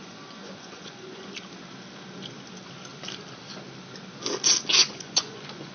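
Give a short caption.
Boiled crawfish being peeled by hand and eaten up close: small wet clicks and crackles of shell.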